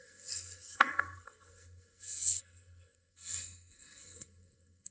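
A small stone set down on a painted wooden windowsill, a single sharp click about a second in, followed by a few soft rustling swishes.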